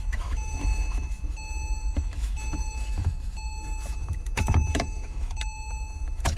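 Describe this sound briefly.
Porsche 987 Boxster climate-control unit being pulled out of its dash slot: plastic clicks and knocks as its clips let go.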